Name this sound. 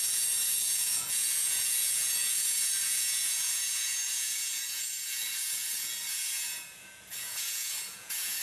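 train wheels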